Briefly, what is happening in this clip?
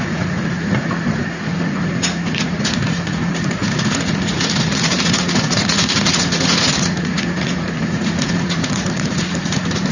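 Water boiling with noodles in a frying pan on a gas burner.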